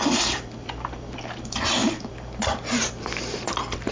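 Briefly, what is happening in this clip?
Close-up eating sounds.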